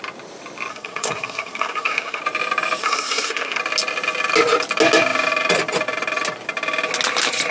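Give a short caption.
Water squeezed from a soft bag through an inline squeeze filter, splashing into a metal pot and later trickling into a food pouch, with clicks and rustles of handling between pours.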